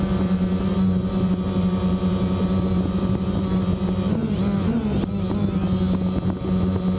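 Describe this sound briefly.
DJI Phantom quadcopter's motors and propellers running in a steady hover, heard close up from the GoPro riding on the drone. The hum's pitch wavers briefly a few times as the throttle shifts.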